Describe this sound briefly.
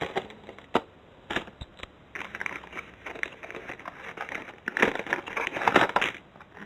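Cardboard gift box and clear plastic display tray being handled and opened, after a near-quiet start.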